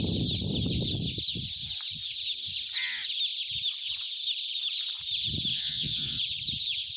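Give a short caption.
Hundreds of newly hatched chicks cheeping all at once, a dense, unbroken chorus of high peeps, with bursts of low rumble on the microphone.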